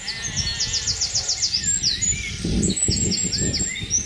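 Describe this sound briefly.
Songbirds singing in quick trills and runs of repeated high notes, over a steady low rumble.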